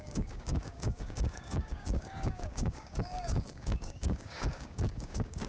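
A voice talking in short bursts over a fast, irregular run of dull thumps.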